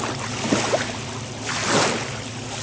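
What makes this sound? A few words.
lake waves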